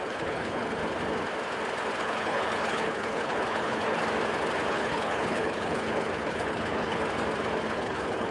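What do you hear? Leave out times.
Diesel locomotive engine running steadily.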